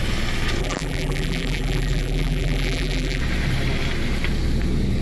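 Steady low rumble of an idling vehicle engine, with one sharp click about half a second in.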